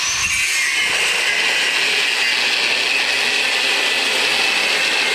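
Angle grinder with a cutoff wheel cutting steel. It starts suddenly, then holds a loud, steady high whine over the hiss of the cut.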